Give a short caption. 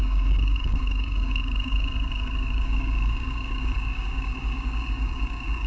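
BMW R1200GS boxer-twin engine running steadily as the motorcycle rides along, under a heavy, unsteady low rumble.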